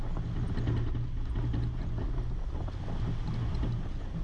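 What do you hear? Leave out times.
Jeep driving off-road on a sandy dirt track: a steady low engine drone with road and wind noise, and frequent knocks and rattles from the bumpy surface.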